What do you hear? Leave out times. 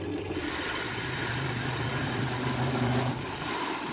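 Wood lathe running.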